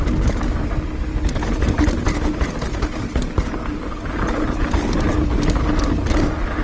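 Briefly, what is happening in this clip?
Transition mountain bike riding fast down a dirt singletrack: tyres rolling over dirt and roots, with frequent clicks and rattles from the chain and frame. A steady low rumble of wind on the camera's microphone runs underneath.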